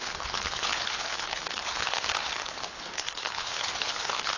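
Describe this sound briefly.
Steady rain falling on wet pavement.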